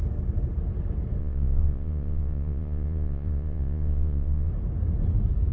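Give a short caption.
Road and engine noise heard inside a moving car's cabin.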